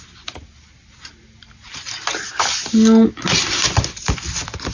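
Paper and photo prints rustling and sliding against each other as they are handled, with several short sharp taps, starting about two seconds in.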